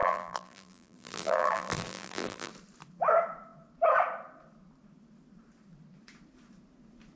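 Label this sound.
dog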